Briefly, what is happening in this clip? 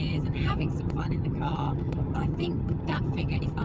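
Steady low drone of a Mini Cooper S R53's supercharged 1.6-litre four-cylinder engine and tyre noise, heard inside the cabin while driving.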